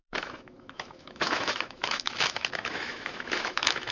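Plastic bag of shredded cheese crinkling as it is handled and shaken out into a bowl, a run of crackly rustles starting about one and a half seconds in.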